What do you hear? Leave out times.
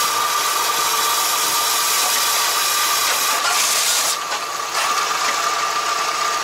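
Tractor engine running steadily with a constant high whine while a bale wrapper tips a plastic-wrapped round straw bale off onto the ground.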